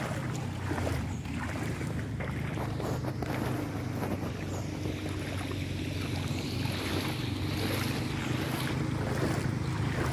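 A vehicle's engine running steadily while water splashes and churns around it as it moves through floodwater on a road.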